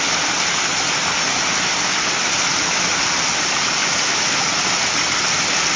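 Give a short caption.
Small rocky stream splashing down a short cascade between boulders into a shallow pool: a steady, even rush of running water.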